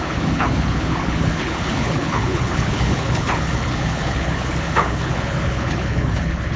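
Small diamond wash plant running: a steady engine drone under a noisy wash of water and gravel, with scattered sharp knocks as stones strike the metal trommel screen and chute.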